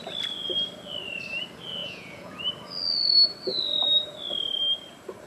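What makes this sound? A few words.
bird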